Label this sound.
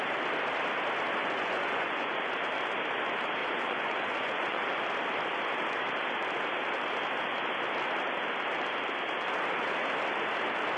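radio static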